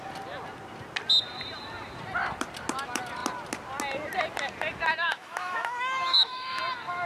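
Field hockey sticks clacking against the ball and each other in a quick run of sharp cracks in the middle, with a few more later, amid shouting from players and spectators.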